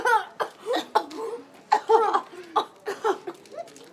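Boys laughing and making short wordless sounds of disgust in reaction to a foul-tasting gum flavour.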